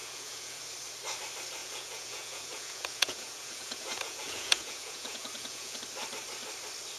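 Squirrel giving two short, sharp alarm calls about a second and a half apart, then a run of faint quick clicks, over a steady hiss.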